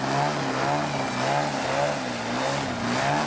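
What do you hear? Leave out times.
Large gasoline-engined RC aerobatic plane hovering nose-up. Its engine and propeller run loud.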